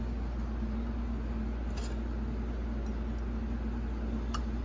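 Steady low hum with a few faint, light clicks about two seconds in and twice near the end, as a small retaining clip is worked into the groove that holds a valve's end plug in an E4OD/4R100 transmission pump.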